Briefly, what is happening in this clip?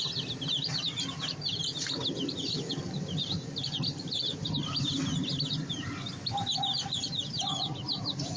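A brood of Đông Tảo chicks peeping continuously, many high chirps overlapping, over a steady low hum.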